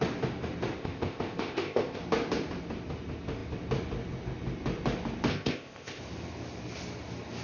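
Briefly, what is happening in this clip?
Commercial bakery workroom sound.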